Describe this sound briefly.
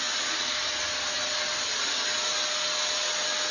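Canister vacuum cleaner running with a steady rush of air and a high whine.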